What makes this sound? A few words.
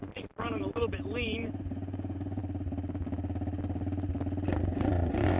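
minibike engine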